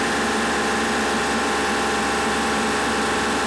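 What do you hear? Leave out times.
Kubota L3902 tractor's three-cylinder diesel engine running steadily while its LA526 front loader lifts a load of about 971 lb overhead on pallet forks.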